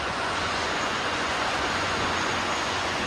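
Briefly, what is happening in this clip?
Diesel-electric locomotive hauling a passenger train towards the listener.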